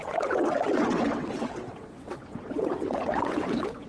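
Water sloshing and gurgling in two swells, about two and a half seconds apart.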